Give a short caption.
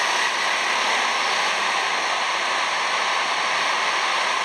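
Steady, loud din of 6.5 hp rental go-kart engines running around an indoor kart track, heard as a continuous noisy drone with no single kart standing out.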